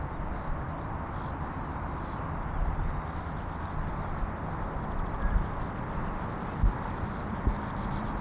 The recording was made on 30. 05. 2022. in Budapest, Liszt Ferenc International Airport. Not the best quality but usable.